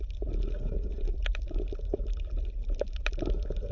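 Underwater water sounds: gurgling water with scattered clicks over a steady low rumble.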